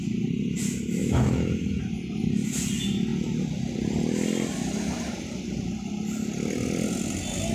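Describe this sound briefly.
Heavy diesel truck engines running and revving on a steep hairpin, their pitch rising and falling.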